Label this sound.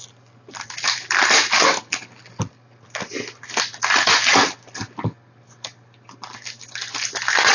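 card pack wrapper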